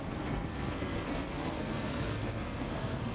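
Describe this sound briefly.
Double-stack container cars of a freight train rolling steadily past close by: a continuous rumble of wheels on rail with scattered clicks.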